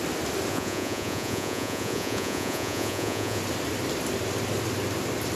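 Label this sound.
room tone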